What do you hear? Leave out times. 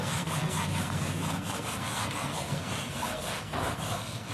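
Whiteboard eraser rubbed hard across a whiteboard in quick, repeated back-and-forth strokes, wiping off marker writing.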